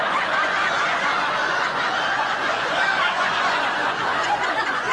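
Studio audience laughing, one long, sustained laugh from many voices.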